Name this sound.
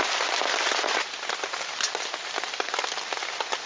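rain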